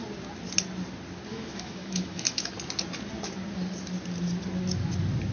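Scattered light clicks and taps, most of them in a cluster a couple of seconds in, of small hard craft pieces being handled, over a faint low steady hum.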